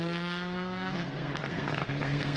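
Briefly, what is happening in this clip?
Rally cars, among them Mitsubishi Lancer Evolutions and a BMW 1 Series, accelerating hard past one after another. Each engine note climbs, drops at a gear change and climbs again through the gears.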